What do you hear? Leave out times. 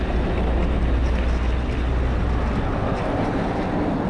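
Road traffic going past, growing louder.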